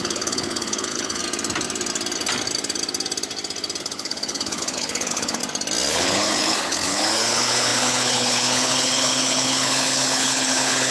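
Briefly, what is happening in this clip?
Stihl backpack mist blower's two-stroke engine running at low revs.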